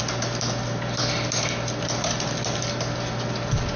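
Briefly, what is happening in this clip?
Typing on a slim Apple keyboard: scattered light key clicks.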